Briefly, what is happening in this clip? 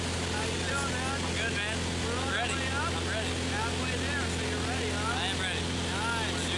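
Small single-engine propeller plane's engine drone heard inside the cabin during the climb, loud and steady at one pitch.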